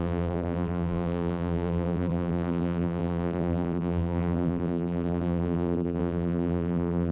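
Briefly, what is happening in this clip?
Motorboat engine running steadily on the water, with wind on the microphone.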